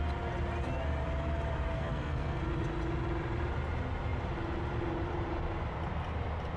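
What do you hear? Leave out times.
Excavator's diesel engine running steadily under working load.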